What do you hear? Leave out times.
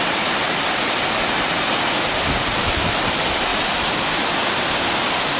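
Waterfall pouring into a plunge pool, a steady unbroken rush of falling water.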